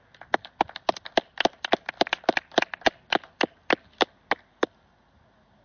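Hand clapping close by, a few people applauding: quick and uneven at first, then thinning to single claps about three a second, which stop about a second before the end.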